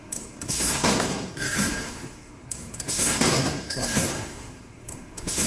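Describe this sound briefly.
Automatic stainless-steel tube cutting machine running through repeated cutting cycles.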